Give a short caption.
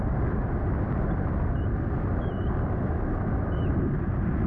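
Wind buffeting the microphone of a camera on a moving e-bike.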